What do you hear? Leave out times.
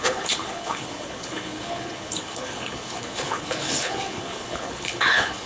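Close-miked biting and chewing of pork trotter skin and meat.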